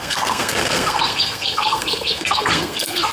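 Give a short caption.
Birds calling.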